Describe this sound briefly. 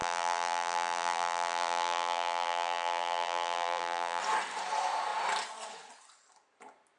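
Immersion blender running in a steel jug, blending a creamy dressing.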